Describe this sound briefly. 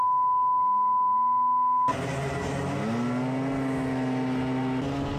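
Race kart engines at speed, the pitch climbing along the straights and dropping off into the corners, with another kart close ahead.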